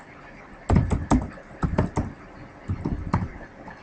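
Typing on a computer keyboard: about ten sharp, irregular keystroke clicks, some in quick pairs, with short pauses between.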